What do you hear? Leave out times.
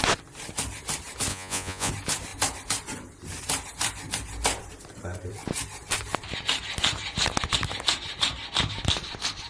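Chef's knife slicing long green peppers into thin rings on a wooden cutting board.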